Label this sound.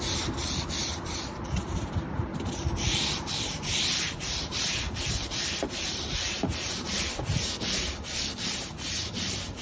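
scrub brush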